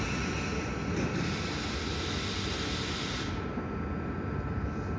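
Double-deck regional electric train at the platform letting out a long, loud hiss of compressed air that cuts off sharply about three and a half seconds in, with a short click partway through. A thin steady whine runs under it.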